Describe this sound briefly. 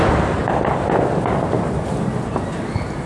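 Fireworks being fired at close range.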